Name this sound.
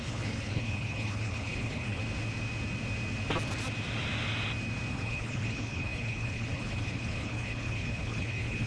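aircraft engine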